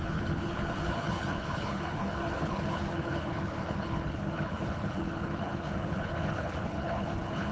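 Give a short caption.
John Deere 9900i self-propelled forage harvester chopping maize, its engine and chopping gear running at working speed in a steady, unbroken drone with constant hum tones, mixed with the tractor pulling the trailer alongside.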